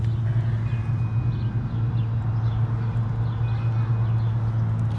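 A steady low machine hum with faint short high chirps scattered over it, and a single click at the start.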